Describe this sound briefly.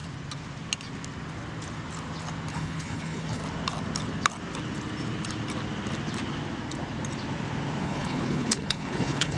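Pestle working chili dipping sauce in a clay mortar: a few sharp knocks scattered through, over a steady low rumble.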